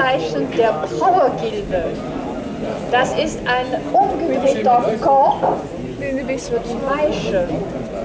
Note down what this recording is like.
Into narrow cobblestones streets, a German tourists group is visiting Maastricht. I'm entering into a bakkery, behind there's an enormous water mill. At the end, a Spanish tourists group leaves with the bikes.